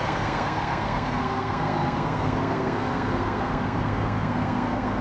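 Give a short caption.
Diesel buses running and pulling away, their engine note shifting as they move.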